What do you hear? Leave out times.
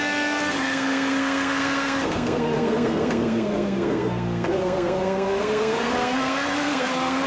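IndyCar's Honda 2.2-litre twin-turbo V6 heard from the cockpit at racing speed: held high at full throttle.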